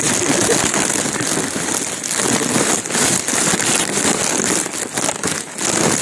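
Close rustling and crackling noise on a handheld camera's microphone while walking, with a few sharper knocks.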